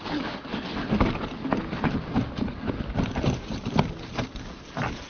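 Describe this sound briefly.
Haibike full-suspension e-mountain bike descending a rough trail: a rush of tyre noise with irregular knocks and rattles from the bike as it runs over the bumps.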